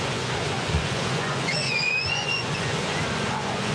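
Steady rush of pool water splashing and sloshing around a person and a baby playing in it, with a short high squeal about two seconds in.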